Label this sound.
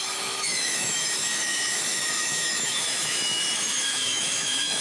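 circular saw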